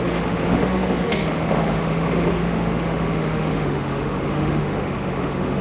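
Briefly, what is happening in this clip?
Mercedes G-Class engine running while the truck drives slowly along a rough dirt track, with tyre and track noise underneath.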